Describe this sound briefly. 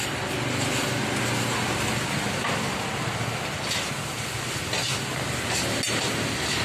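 A kitchen knife scraping and tapping on a wooden chopping block and a plate as sliced meat is pushed off the blade. Several sharp clicks stand out.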